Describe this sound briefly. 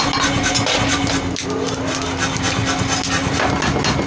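Power hammer pounding red-hot steel held in tongs, a fast, steady run of blows over a constant machine hum. At times the ram strikes a hand-held top tool set on the work.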